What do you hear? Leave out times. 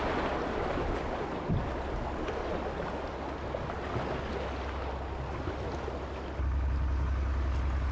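Rushing water of a shallow river rapid around a canoe running through it, with a steady low wind rumble on the microphone and a few short knocks.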